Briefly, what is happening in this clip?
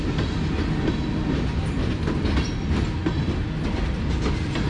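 Freight train tank cars and covered hopper cars rolling past: a loud, steady rumble of steel wheels on rail, with clicking as the wheels cross rail joints and a few brief high squeaks.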